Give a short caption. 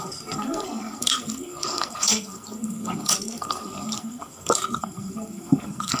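Close-up chewing of roasted chicken and rice eaten by hand.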